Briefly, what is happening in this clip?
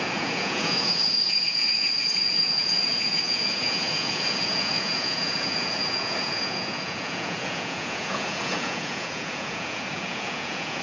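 Cartic car-carrier freight wagons rolling past on steel wheels.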